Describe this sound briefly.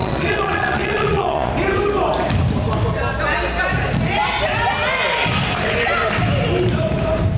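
Basketball game on a gym's hardwood floor: the ball bouncing repeatedly as players dribble and run, with players and onlookers calling out throughout, in a large hall.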